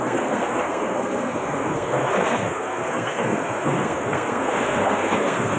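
A mountain stream pouring over boulders into a clear pool: a steady rush of running water.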